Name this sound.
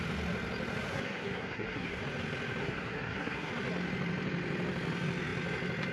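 machine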